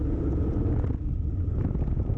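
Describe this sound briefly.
Formula Junior racing car's engine running at speed, picked up by the car's onboard camera along with wind rush.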